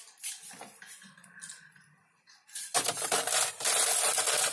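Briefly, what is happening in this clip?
Ice being taken from a freezer.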